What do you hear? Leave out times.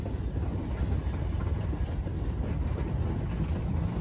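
Heritage train heard from an open carriage on the move: a steady rumble of wheels running on the track.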